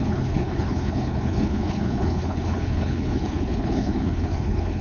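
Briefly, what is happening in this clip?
Steady drone of a boat engine running at cruising speed, with a rush of water and wind noise.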